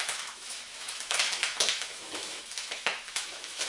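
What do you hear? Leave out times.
Bubble wrap being cut with a knife and pulled off a set of exhaust headers: irregular crinkling and crackling of the plastic throughout.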